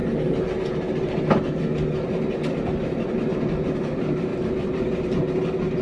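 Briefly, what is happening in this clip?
Small fishing boat's engine running at idle with a steady hum over a low rumble of wind and water, with a few scattered knocks.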